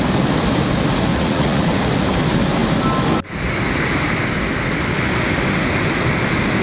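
Floodwater rushing over a river causeway in a steady, loud roar of moving water. The sound breaks off for an instant about three seconds in.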